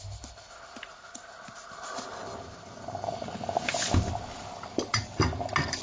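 Caustic soda poured into a glass jar of hot water, a faint hiss as it goes in and clouds the water. A run of sharp clicks and knocks of the glass jar being handled follows near the end.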